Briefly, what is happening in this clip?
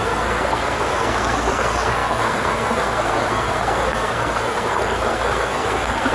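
Small shallow creek running over rocky riffles: a steady rush of flowing water.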